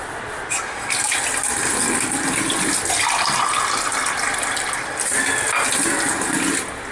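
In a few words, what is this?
water tap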